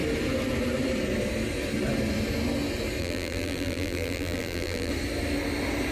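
Steady, even background hiss and rumble of a large hangar, with no distinct sound event standing out.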